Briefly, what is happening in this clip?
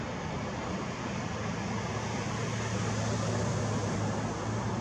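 US Coast Guard MH-65 Dolphin helicopter hovering: a steady, loud rotor and turbine noise with a low hum underneath.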